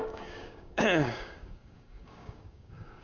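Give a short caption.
A man laughing.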